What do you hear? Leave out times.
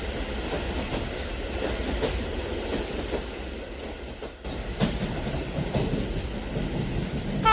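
Model train running along its track with a steady rumble and wheel clatter.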